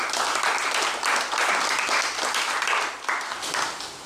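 A seated group applauding with uneven, scattered hand claps that thin out near the end.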